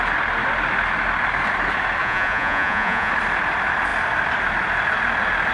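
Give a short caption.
Class 159 diesel multiple unit running past, its underfloor Cummins diesel engines giving a steady drone.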